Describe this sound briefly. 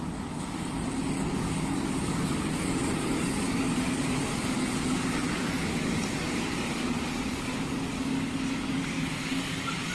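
PKP Cargo train led by ET22 electric locomotives approaching and passing, a low rumble that grows steadily louder.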